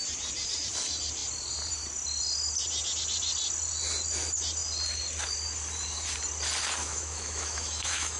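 Insects chirping and trilling in a steady high chorus, with footsteps and brush rustling as someone walks along a wooded trail, over a low rumble.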